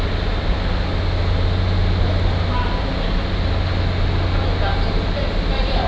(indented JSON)
{
  "title": "Yuli Station, Yuli Township - In the station",
  "date": "2014-10-08 11:56:00",
  "description": "The station is being renovated",
  "latitude": "23.33",
  "longitude": "121.31",
  "altitude": "137",
  "timezone": "Asia/Taipei"
}